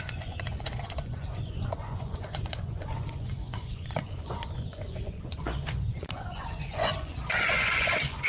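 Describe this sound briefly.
Hand assembly on a plate compactor: metal parts are handled and knocked.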